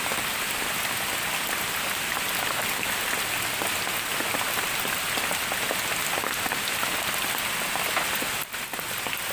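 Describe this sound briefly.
Steady rain falling, heard as an even hiss dotted with many small drop ticks.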